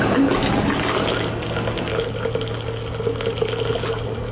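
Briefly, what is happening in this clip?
Ethanol layered over concentrated sulfuric acid and potassium permanganate in a test tube, crackling and popping irregularly as manganese heptoxide sets the ethanol alight at the boundary of the two liquids.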